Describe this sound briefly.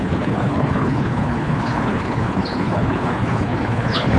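Outdoor ambience with a steady background hiss and a few short, high bird chirps.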